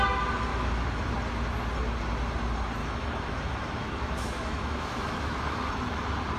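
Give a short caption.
Steady road traffic noise around a stationary tram.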